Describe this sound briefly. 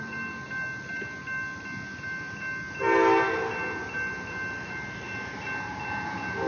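Amtrak passenger train's locomotive horn sounding for a grade crossing: a long blast fading out, a short one.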